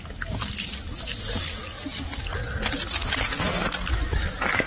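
Water poured from a plastic jug and splashed onto a face by hand as someone washes, in several short stretches.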